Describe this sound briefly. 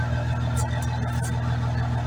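An engine idling steadily: an even, low hum that does not change.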